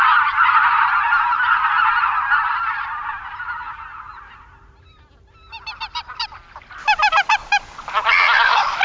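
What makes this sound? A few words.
geese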